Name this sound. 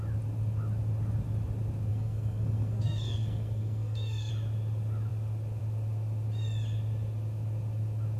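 bird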